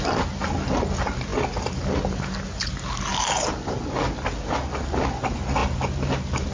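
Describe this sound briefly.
Close-miked crunchy chewing of crisp raw water apple (jambu air).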